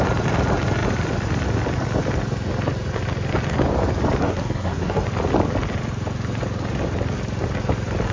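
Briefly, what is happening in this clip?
Motorcycle engine running under way with wind buffeting the microphone.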